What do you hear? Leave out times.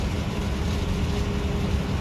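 Bus engine and road noise heard from inside the cabin at the front while cruising on a highway: a steady low drone.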